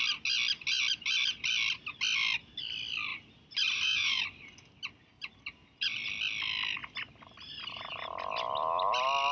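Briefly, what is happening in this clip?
Atlantic puffins calling in their nest burrow.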